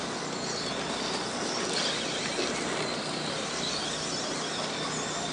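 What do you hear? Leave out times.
Radio-controlled late model race cars running laps on a dirt oval, their motors making a high-pitched whine that rises and falls as they accelerate and slow through the turns, over a steady hiss of tyres on dirt.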